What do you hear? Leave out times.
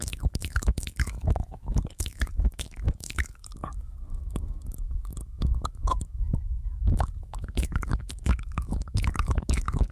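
Close-up wet mouth sounds: lips and tongue licking and smacking directly on a handheld recorder's microphones, giving a dense, irregular stream of wet clicks and pops with low thuds from contact with the mic.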